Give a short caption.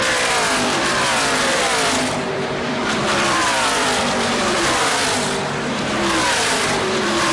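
NASCAR Truck Series race trucks' V8 engines at full throttle, very loud, passing in a continuous stream, each one's pitch falling as it goes by.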